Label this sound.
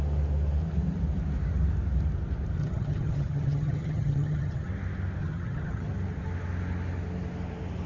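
rumble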